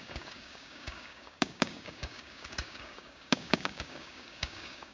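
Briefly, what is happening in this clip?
Aerial firework shells bursting in quick succession: a steady run of sharp bangs with crackling between them.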